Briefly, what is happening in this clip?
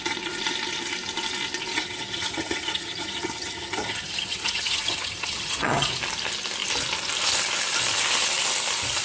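Chicken drumsticks sizzling in hot oil as they brown in a ceramic-coated pan.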